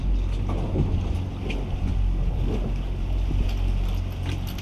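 Boat's outboard motor running steadily at trolling speed, a low even drone, with wind buffeting the microphone and water washing past the hull. A few short sharp clicks come in the second half.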